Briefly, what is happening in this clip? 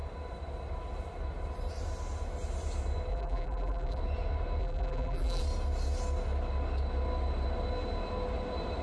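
An EMD GP60 diesel locomotive.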